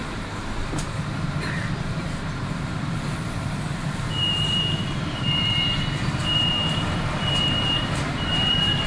Yangpu District, Shanghai - Line 8 (Shanghai Metro)
from Huangxing Park Station to Middle Yanji Road Station, Binaural recording, Zoom H6+ Soundman OKM II